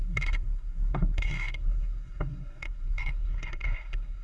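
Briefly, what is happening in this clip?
Off-road 4x4's engine running low and steady at crawling speed, with scattered knocks and rattles as it bounces over muddy ruts.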